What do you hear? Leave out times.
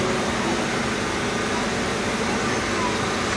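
Steady background noise with a faint low hum and indistinct voices.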